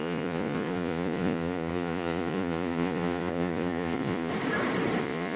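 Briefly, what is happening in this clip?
Diesel F-unit locomotive running steadily as it moves slowly with its passenger coach, a continuous low engine rumble.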